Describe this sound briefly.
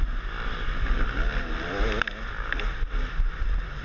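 KTM 300 two-stroke enduro motorcycle engine running at race pace, its pitch rising and falling as the throttle is worked, heard from a helmet camera with heavy wind rumble on the microphone.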